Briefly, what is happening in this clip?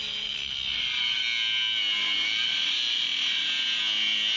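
Angle grinder with a cutoff wheel cutting into the steel wastegate bushing on an N54 turbocharger housing. It starts abruptly and settles into a steady high whine as the wheel bites into the metal.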